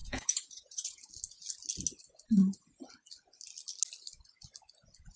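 A pet collar being handled and fitted: quiet, rapid metal clicks and jingling from its hardware, with a couple of soft low sounds about two seconds in.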